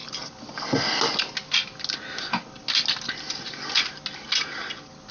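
Scattered small clicks and taps of hard plastic toy parts being handled and pulled off a Transformers figure, about a dozen at irregular moments.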